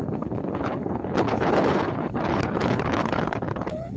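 Wind buffeting the microphone: a loud, rough rumble that swells about halfway through.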